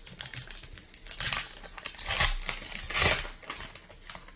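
A 2021 Topps Heritage Baseball card pack's wrapper being torn open and crinkled by hand, in several short rustling bursts about a second apart.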